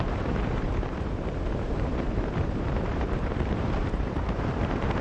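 Wind rumbling steadily on the camera microphone of a motorcycle riding at speed, with the bike's running noise underneath.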